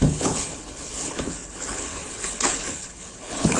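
A handful of light, irregularly spaced knocks and thumps in a small room, with a small cluster near the end.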